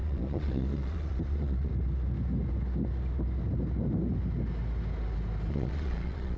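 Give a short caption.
Bus engine running with a steady low drone as the bus drives along, heard from inside the bus, mixed with irregular knocks and rattles.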